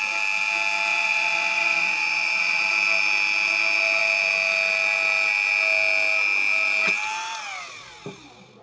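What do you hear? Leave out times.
Small handheld electric rotary tool (mini drill) running at speed with a steady high whine, its bit cutting a circle out of a flattened PVC pipe sheet.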